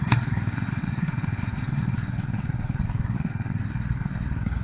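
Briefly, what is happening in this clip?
Datsu motor hoe's small petrol engine running steadily as its tines work the soil, growing slightly quieter as the machine moves away.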